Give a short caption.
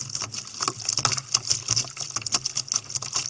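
Sea water slapping and splashing against a plastic sit-on-top kayak's hull as it is paddled, heard as a constant dense crackle of small knocks and clicks over a steady low hum.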